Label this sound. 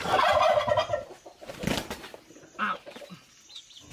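chicken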